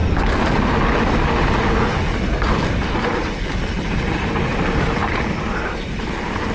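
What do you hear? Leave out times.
Mountain bike riding fast down a dirt and rock trail: wind rushing over the camera microphone and tyres rolling and crunching over loose stones, with sharp knocks and rattles as the bike hits bumps.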